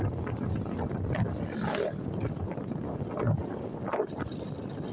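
Wind buffeting the microphone of a camera riding along a road, over a steady low rumble of the ride. An oncoming car passes with a whoosh about two seconds in.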